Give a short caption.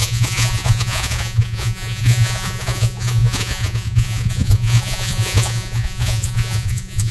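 Paper wrapping from a toy mystery egg being crumpled and crinkled by hand.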